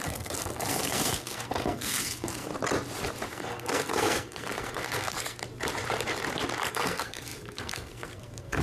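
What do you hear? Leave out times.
Plastic shrink-wrap on a trading-card hobby box being slit with a utility knife.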